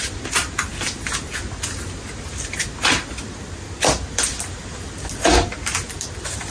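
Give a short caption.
Slime being mixed and squeezed by hand.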